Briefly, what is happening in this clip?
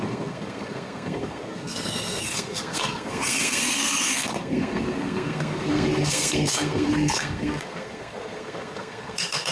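Cordless drill running in short bursts into round-log wood.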